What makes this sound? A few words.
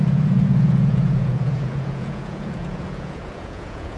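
drone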